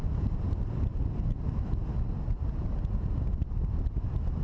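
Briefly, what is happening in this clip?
Wind rushing over the microphone of a camera mounted on a hang glider in flight: a steady, low rumble of airflow with no breaks.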